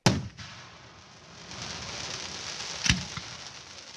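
Aerial firework shells bursting: a sharp bang a quarter second in and a second bang about three seconds later. Between them runs a long sizzling hiss from the burning stars.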